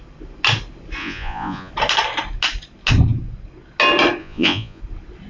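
Sharp clicks of a handheld spark gas lighter at a gas stove burner, then a nonstick pan knocking down onto the burner grate about two and a half seconds in, followed by a few lighter knocks.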